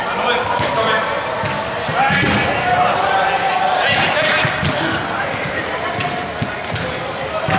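A football kicked on artificial turf in an echoing indoor hall: a few sharp thuds of boot on ball, the loudest about two seconds in and again around three and a half seconds in, with players shouting across the pitch.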